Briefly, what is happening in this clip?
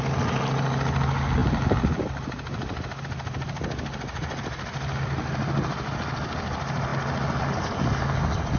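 Robinson R44 helicopter with its two-blade main rotor chopping steadily.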